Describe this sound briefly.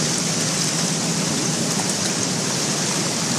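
A boat's hull pushing through broken river ice: a steady noise of ice and churning water, over a low, steady engine hum.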